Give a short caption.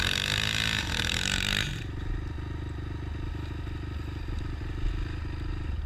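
Honda sport ATV engine running while riding.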